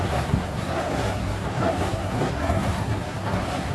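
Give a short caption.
Motor of a roller ice-cream machine running steadily, turning its large frozen drum.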